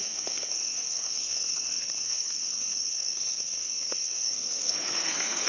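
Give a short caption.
Steady high-pitched drone of insects in a wet forest, with a few faint knife scrapes on a mushroom stem.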